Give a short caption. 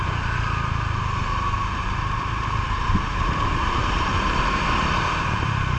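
Honda scooter running at riding speed through town, its engine hum mixed with steady wind rush on the microphone.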